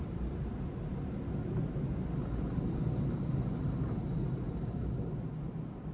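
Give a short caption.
Car wash tunnel equipment running, heard from inside the car as a steady rushing noise.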